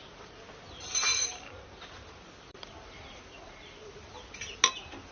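Metal spoon clinking and scraping against a stainless-steel bowl while scooping wonton filling: a short scrape about a second in and a sharp clink near five seconds.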